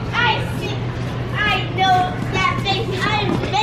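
Children's voices: short, high calls and chatter as they play, over a steady low hum.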